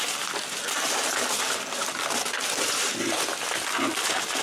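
Paper padded mailing envelopes rustling and crinkling as they are picked up and moved about, with a few light knocks.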